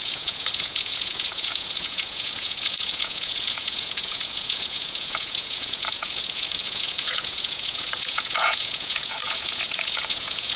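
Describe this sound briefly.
Underwater crackle: a faint, steady frying-like hiss with a few scattered sharp clicks.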